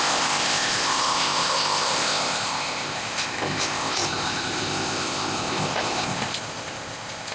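A car's engine running as it pulls up and idles, then switched off about a second before the end, with a few sharp clicks along the way.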